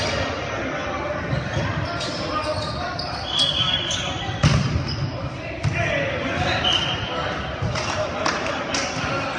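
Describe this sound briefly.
Indoor volleyball play in a large gym.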